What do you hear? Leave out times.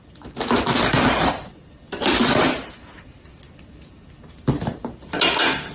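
A cardboard shipping box being opened by hand, its tape and flaps pulled and torn.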